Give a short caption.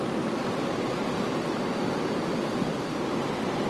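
Steady rushing water noise, with a few faint ticks.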